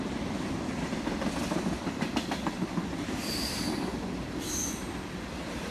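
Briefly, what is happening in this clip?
Freight train's tank cars rolling along the rails, wheels clicking over the track with a steady rumble that slowly fades as the train moves away.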